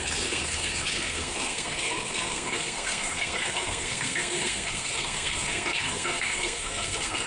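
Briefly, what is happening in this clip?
Heavy rain falling steadily, with runoff pouring off the roof edge and splashing into a puddle.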